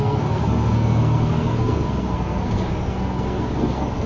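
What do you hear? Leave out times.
Mercedes-Benz Citaro 2 LE city bus with a Daimler OM 936 h six-cylinder diesel, heard from inside as it pulls away and accelerates.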